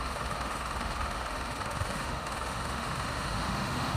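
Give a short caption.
Diesel engine of an Optare single-deck bus idling steadily.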